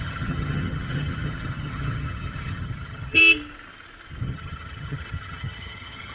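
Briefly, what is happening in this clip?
Royal Enfield Continental GT 650 being ridden.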